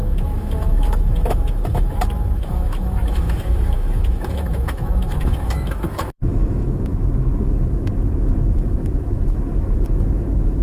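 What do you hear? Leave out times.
Moving car heard from inside the cabin through a dashcam's microphone: a steady low rumble of engine and tyres on the road, with light clicks and rattles in the first part.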